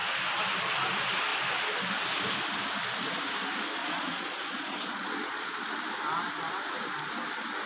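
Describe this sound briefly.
Heavy rain pouring down, a steady, even rushing hiss.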